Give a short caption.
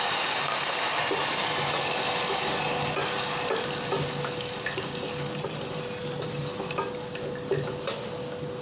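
Water poured into hot sesame oil, minced garlic and ginger in a stainless saucepan: a sizzling hiss that fades steadily as the water cools the pan. A wooden spoon stirring clicks and scrapes against the pan now and then.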